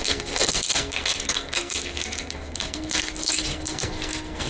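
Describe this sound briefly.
A foil trading-card pack (2020 Bowman Chrome) being torn open and crinkled by hand.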